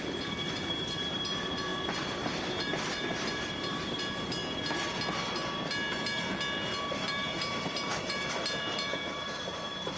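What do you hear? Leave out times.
Freight train hopper and tank cars rolling past, their wheels squealing with a steady high-pitched squeal.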